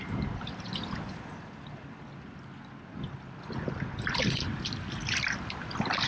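Water splashing and dripping around a freshly landed large catfish as it is handled, with scattered short splashes that grow more frequent in the last couple of seconds.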